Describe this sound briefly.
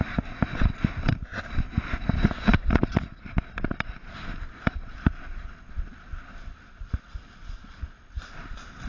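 Footsteps and the rustle and knock of combat kit against a chest-mounted camera as a player moves, with scattered clicks and knocks throughout.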